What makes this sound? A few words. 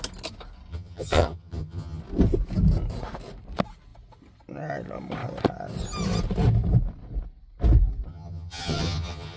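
truck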